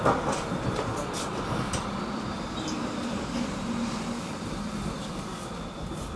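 Tram running along its track, heard from inside the passenger compartment: a steady rumble with a faint high whine and a few light clicks.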